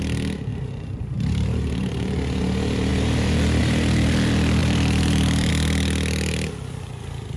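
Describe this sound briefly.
Trailmaster Cheetah 300 EX go-kart's fuel-injected, water-cooled engine running as the kart is driven, revving up and easing off, with several abrupt breaks in the sound.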